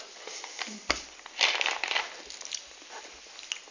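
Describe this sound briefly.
Close-up chewing and mouth noises of someone eating a hot chili pepper, with scattered crackly clicks and rustles.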